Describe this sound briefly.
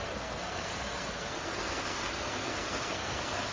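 Steady rushing of water pouring over a concrete canal weir, an even noise that does not change.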